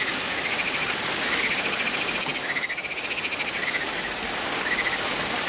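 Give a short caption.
Steady rain falling on leafy trees. Over it, an animal gives a short, high call over and over.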